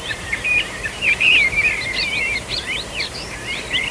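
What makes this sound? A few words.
birds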